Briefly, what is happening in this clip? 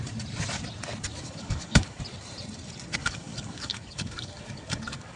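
Metal hand trowel scraping and digging into hard, dry garden soil to make planting holes: faint, scattered scrapes and taps.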